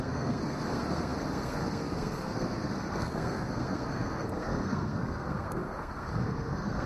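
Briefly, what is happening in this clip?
Steady wind rush on the microphone of the onboard camera of a Bixler 2 RC foam plane in flight, with no motor whine.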